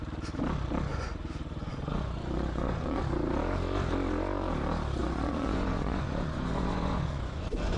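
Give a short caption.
Off-road motorcycle engine running and revving up and down under changing throttle as the bike is ridden along a dirt trail, with a few sharp knocks over the bumps.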